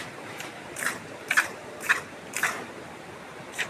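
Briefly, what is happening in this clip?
Cow being milked by hand.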